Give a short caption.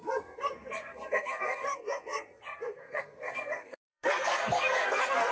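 Many dogs barking at once in a continuous din.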